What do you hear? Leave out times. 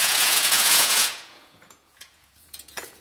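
A hand-held spice grinder cranking over a foil pouch of onions, with rapid clicking.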